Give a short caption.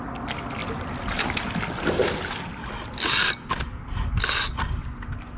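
Fishing reel being wound in while a hooked snook is fought.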